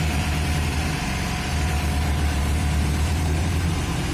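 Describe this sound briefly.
Diesel engines of two New Holland 3630 tractors, chained back to back and pulling against each other in a tug-of-war, running loud with a strong, even low beat.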